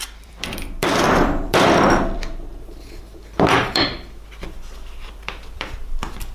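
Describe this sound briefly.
Hand leatherworking on a leather axe sheath: rubbing and scraping strokes.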